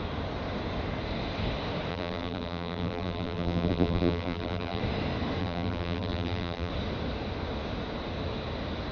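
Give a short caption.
Jet engines of a twin-engine Airbus A330-300 airliner at climb power just after takeoff.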